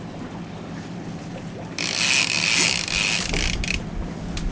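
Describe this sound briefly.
Conventional fishing reel being cranked hard against a big hooked fish.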